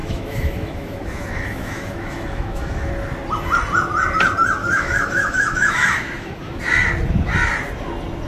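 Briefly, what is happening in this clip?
Crows cawing now and then.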